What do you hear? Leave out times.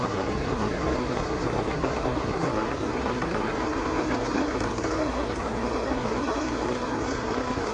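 Land Rover Defender 110's 300Tdi four-cylinder turbodiesel engine running steadily at low revs, heard from inside the cab while the vehicle creeps down a steep snow-covered slope.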